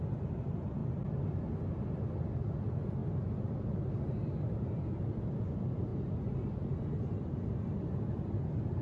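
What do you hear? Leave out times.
Steady low drone of an airliner cabin in flight.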